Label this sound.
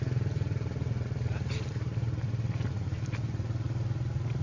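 motorcycle engine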